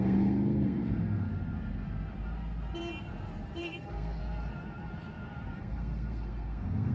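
Car engines revving in the street, where drivers are doing burnouts. A car horn gives two short toots about two and a half and three and a half seconds in.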